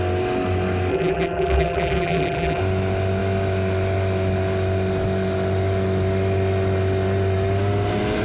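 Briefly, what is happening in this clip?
1951 Evinrude Fleetwin 7.5 hp two-cylinder two-stroke outboard motor running under way.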